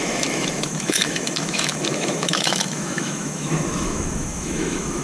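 Climbing hardware, carabiners and cams on a harness rack, clinking in sharp metallic clicks: one loud click about half a second in and a quick cluster of clicks near the middle, over a steady background hiss.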